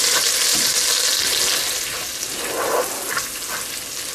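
Olive oil and butter sizzling and crackling in a hot Dutch oven while a spatula stirs and scrapes the bottom, deglazing the browned bits left from searing the chicken. The sizzle is louder for the first two seconds, then dies down.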